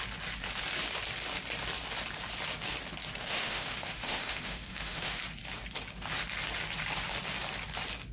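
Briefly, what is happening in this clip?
Crinkling of a clear plastic bag and the small plastic bags of diamond painting drills inside it, as they are handled, packed and rolled up, with two brief pauses.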